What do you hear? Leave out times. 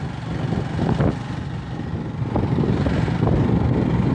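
Motorcycle engine running steadily while being ridden along a rough road.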